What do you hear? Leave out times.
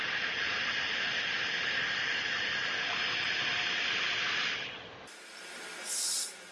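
Anycubic Kobra 2 Neo 3D printer during bed auto-leveling.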